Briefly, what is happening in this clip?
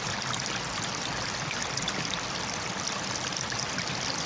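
A small woodland trickle of water falling in thin streams from a mossy rock ledge into a shallow pool and running on over pebbles: steady light splashing and trickling, with many small drips and splashes.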